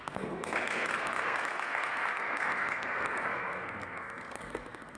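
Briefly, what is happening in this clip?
Sharp clicks or taps.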